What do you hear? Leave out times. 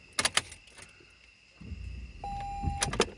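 Keys jangling, with clicks and knocks inside a car's cabin.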